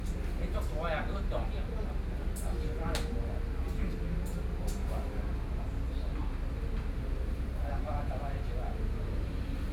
Beitou Park, Taipei City - Night in the park
Old people playing chess, Behind the traffic noise, Sony PCM D50 + Soundman OKM II